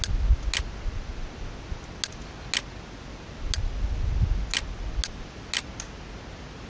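Computer mouse button clicking through a software installer's Next buttons: about nine sharp clicks, mostly in quick runs about half a second apart.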